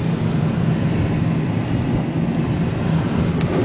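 Steady road noise inside a moving car's cabin, with the tyres running on a rain-soaked road.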